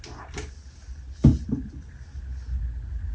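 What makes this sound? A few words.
hair dryer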